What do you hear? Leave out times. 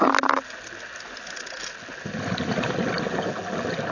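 Scuba diver breathing through a regulator underwater.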